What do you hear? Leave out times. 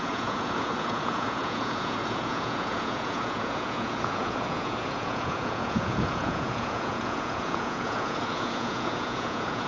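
Steady rush of splashing water from a swimming pool's water feature.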